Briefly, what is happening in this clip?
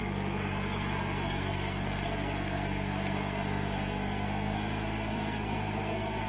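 Small tractor engine running steadily under load, first behind a rotary tiller.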